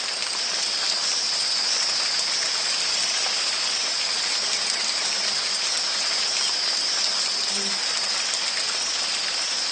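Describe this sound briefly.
Steady rain falling on a river's surface, a fine patter of drops, over a steady high-pitched buzz.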